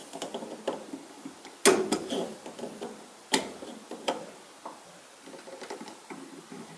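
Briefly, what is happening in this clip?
Irregular sharp clicks and ticks from ring expander pliers and a piston ring as the ring is spread and worked down over a Cummins 6.7 diesel piston into its groove.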